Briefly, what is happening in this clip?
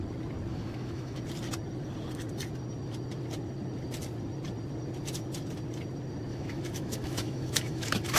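Cut flowers being conditioned by hand: light rustling and scraping of stems and leaves.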